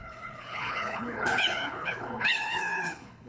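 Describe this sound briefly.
A very young Rottweiler puppy crying as its tail is docked. It gives a string of loud, high-pitched cries, most of them falling in pitch.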